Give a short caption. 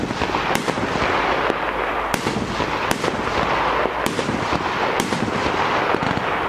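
Pharaon 100-shot professional fireworks cake firing in sequence.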